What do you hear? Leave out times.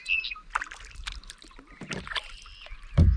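Birds calling across a lake, mixed with the water sounds of a kayak paddle dipping and dripping.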